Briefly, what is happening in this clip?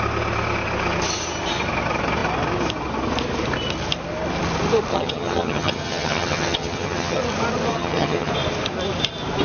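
Heavy road-vehicle engine running at the roadside.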